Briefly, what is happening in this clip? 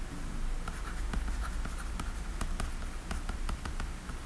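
Stylus scratching and tapping on a drawing tablet in short, quick strokes as a word is handwritten, over a low steady hum.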